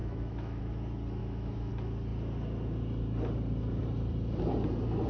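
Pressure washer running steadily, a constant motor hum under the noise of the spray, getting a little louder and rougher near the end.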